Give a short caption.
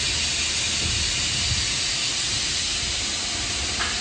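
Steam locomotive venting steam.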